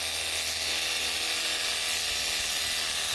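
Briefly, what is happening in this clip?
TNEIIA 48V cordless pressure washer running without a break, its piston pump and motor giving a buzzing whine, with the hiss of the water jet spraying against a boat's hull.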